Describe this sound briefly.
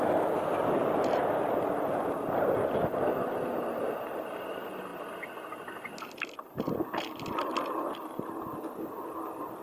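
Steady rolling road noise from a ride along asphalt.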